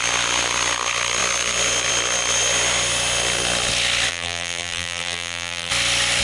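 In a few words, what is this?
model helicopter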